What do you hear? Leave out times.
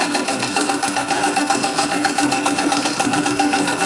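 1927 Singer 66K treadle sewing machine stitching at a steady speed: a fast, even clatter of the needle and mechanism.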